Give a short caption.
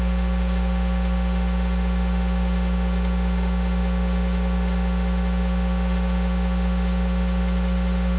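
A loud, steady electrical buzz: a low hum with many evenly spaced overtones that cuts in suddenly and holds without any change, typical of mains hum on a video transfer's audio line.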